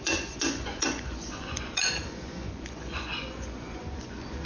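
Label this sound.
spoon and bowl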